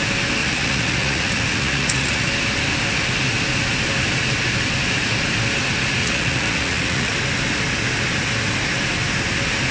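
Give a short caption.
Steady whir of equipment-room cooling fans and air conditioning, a constant low hum with a faint steady tone, with a few faint clicks now and then.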